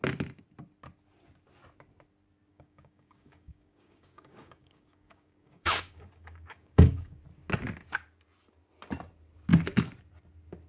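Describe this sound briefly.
Irregular knocks and clunks of a heavy Bosch GSH 11 E demolition hammer body being turned over and set down on a workbench, with rattling and scraping of parts and a screwdriver as its housing is taken apart. Several sharp knocks stand out.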